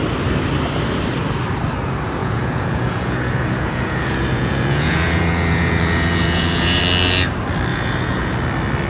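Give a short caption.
An engine running steadily.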